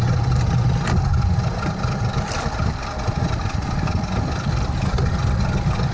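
Boat engine idling with a steady low rumble, and a single sharp click about half a second in.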